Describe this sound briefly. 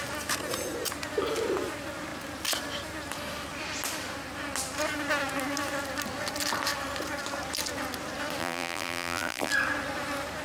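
Knife cutting vegetables on a wooden chopping board.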